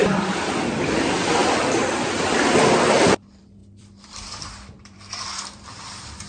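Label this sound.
pool water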